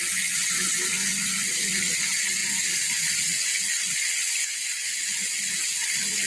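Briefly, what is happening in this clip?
Whole chicken deep-frying in a pot of hot oil, the oil sizzling steadily.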